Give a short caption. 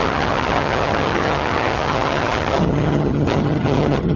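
Freefall wind rushing over the camera microphone during a tandem skydive, a loud, steady roar.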